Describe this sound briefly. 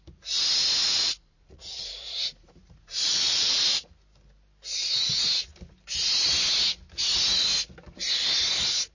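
Barn owl chicks giving their hissing, snore-like begging calls.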